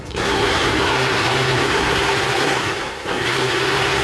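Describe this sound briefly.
Small electric mixer running, blending cooked radicchio into a cream.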